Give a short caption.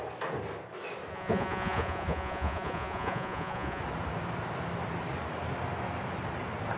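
Steady city traffic noise.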